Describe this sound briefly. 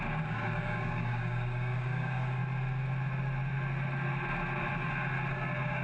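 Hot hatch race car's engine running at steady part-throttle revs, heard from inside the cabin with road and tyre noise.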